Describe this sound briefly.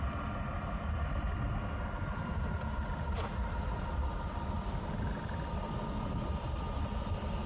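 Fire truck diesel engine running steadily at idle, a low rumble with a steady hum.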